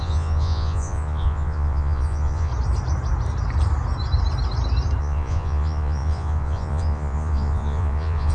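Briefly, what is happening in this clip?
Birds chirping and trilling in quick short calls over a steady low background rumble.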